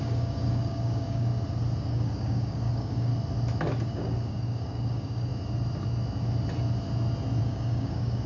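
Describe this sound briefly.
A steady low mechanical hum throughout, like a nearby appliance motor or fan. A few sharp clicks and snips fall over it.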